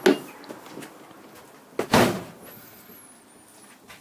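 The split entrance door of a 2009 Bailey Senator caravan being worked: two sharp latch clicks, then about two seconds in a heavy thud as the door shuts, the loudest sound.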